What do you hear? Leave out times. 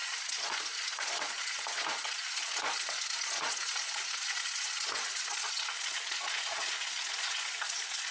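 Kitchen knife slicing zucchini on a cutting board: irregular sharp clicks as the blade meets the board, over a steady sizzle of food frying in oil.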